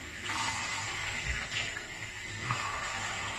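Bathroom tap running into a sink, with uneven splashing as a freshly shaved face is rinsed with water.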